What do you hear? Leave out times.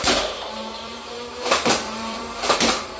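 Nerf Ultra One motorized dart blaster firing foam darts.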